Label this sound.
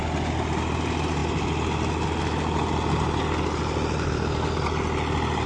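tractor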